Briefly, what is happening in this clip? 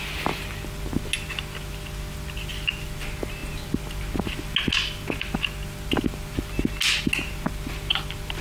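Small irregular metal clicks and taps as a hex screwdriver bit is pushed into and worked out of the bit holder of a Bosch GDX 18 V-EC cordless impact driver.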